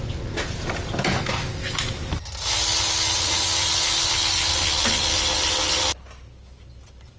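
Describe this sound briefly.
Hand ratchet clicking in several short bursts with quiet gaps between them, driving the bolts of a new thermostat housing on a Detroit DD13 engine.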